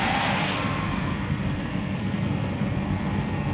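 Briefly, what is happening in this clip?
Car interior noise at highway speed.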